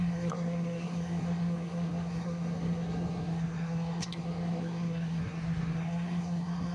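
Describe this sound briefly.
Refuse collection truck running: a steady low hum with a few faint clicks.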